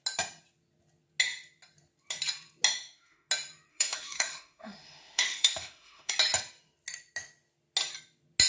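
A spoon clinking and scraping against a ceramic plate and a glass jar as chopped onions, garlic and chillies are pushed into the jar: about fifteen sharp, irregular clinks, some with a short ring.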